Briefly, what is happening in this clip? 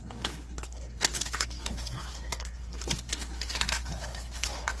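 Paper cards and plastic binder sleeves being handled.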